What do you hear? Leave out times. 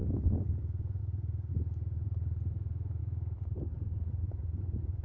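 Motorcycle riding along at a steady speed: a continuous low engine hum with uneven rumble over it.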